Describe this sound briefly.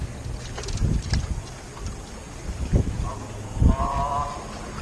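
Wind gusting on the microphone in uneven low rumbles.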